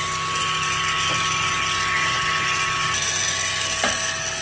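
Benchtop wire EDM running during a slow cut: its wire feed drive and rollers turning steadily, a steady mechanical hum holding a few constant tones over a faint hiss.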